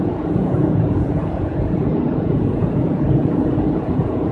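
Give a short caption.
Steady road and engine noise heard from inside a car cabin while driving through a road tunnel: a low, even rumble with no breaks.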